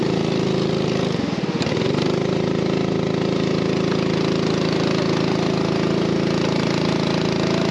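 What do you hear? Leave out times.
Racing kart engine running at speed, heard onboard.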